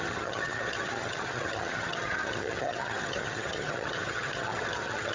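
Toshiba inverter washing-machine drain actuator (HM-15N-4 drain motor) running on mains power, its geared motor turning the cam with faint, even ticking about two to three times a second. The repaired unit is working properly.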